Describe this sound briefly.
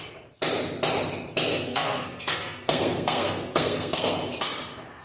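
Ceramic floor tiles being struck and chipped off a concrete subfloor.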